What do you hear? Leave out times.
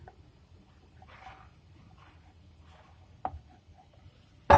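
Kitchen knife slicing through a rolled stuffed dough log onto a wooden board: a few soft cutting strokes and a tick.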